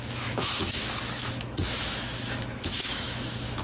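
Hands rubbing and smoothing the protective cover sheet of a diamond painting canvas on a wooden table: soft rustling and crinkling with a few sharp clicks, the loudest about two and three seconds in.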